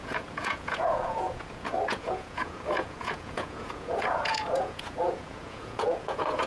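Irregular light clicks and ticks of a screwdriver turning out the screws from the plastic back case of a Sony Dream Machine clock radio.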